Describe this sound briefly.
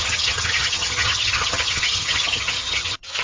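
Fish pieces frying in hot oil in a steel wok, a steady crackling sizzle.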